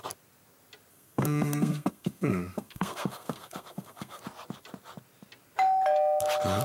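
Pen scribbling on paper in quick scratchy strokes, after a brief low humming voice. About five and a half seconds in, a two-tone 'ding-dong' doorbell rings, the higher note then the lower, both fading out slowly.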